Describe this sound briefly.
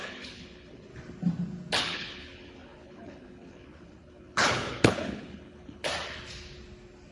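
Baseballs smacking into a catcher's mitt and gear and bouncing off the turf during a receiving and blocking drill.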